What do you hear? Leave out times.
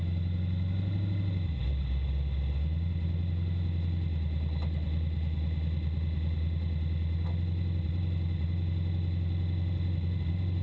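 Sportmod race car's V8 engine idling steadily, heard from inside the cockpit.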